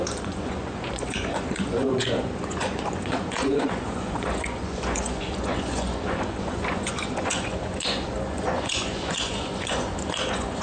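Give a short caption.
Close-up chewing and lip-smacking as a person eats fried fish by hand, with many sharp wet mouth clicks.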